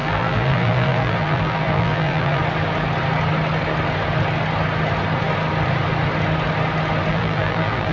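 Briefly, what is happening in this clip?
A steady low hum from a running motor, with an even hiss above it and no change in level.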